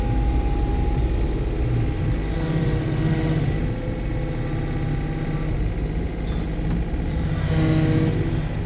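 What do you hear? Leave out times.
Takeuchi TB125 mini excavator's diesel engine running under load, with a whine from the hydraulics that changes pitch as the arm carries a log in its bucket and thumb.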